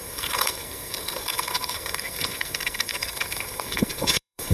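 Scissors snipping through thin cardboard: a run of short, irregular clicks and crunches, with a sharper snip about two-thirds of a second in. The sound drops out completely for a moment near the end.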